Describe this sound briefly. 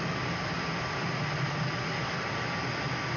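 Metro train running through a tunnel, heard from inside the car: a steady rumble of wheels on rails with a constant high whine over it. In the first moment a train on the other track rushes past.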